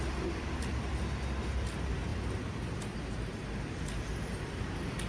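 Steady low rumble of street traffic, with light ticks about once a second.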